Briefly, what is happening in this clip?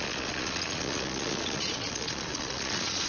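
Chopped onion and green capsicum sizzling in hot oil in a metal pan as a spatula stirs them, with a few sharp taps and scrapes of the spatula on the pan.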